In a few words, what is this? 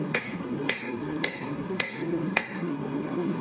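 hammer on anvil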